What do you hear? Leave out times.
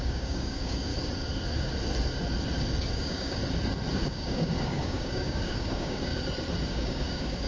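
Electric commuter train running at speed, heard from inside the passenger car: a steady rumble of wheels on the track with a faint high whine over it.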